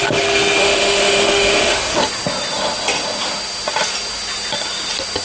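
Tricity Bendix AW1053W washing machine washing a load: the drum motor's steady whine stops about two seconds in, leaving quiet, scattered clicks and knocks as the wet load settles in the drum.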